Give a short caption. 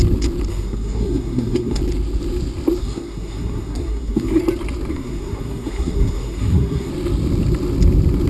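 Bicycle rolling along a dirt forest road.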